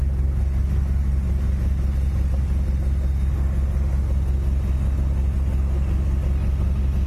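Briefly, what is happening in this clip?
Cessna 172's piston engine and propeller idling steadily at low power, heard from inside the cabin as a loud, even drone.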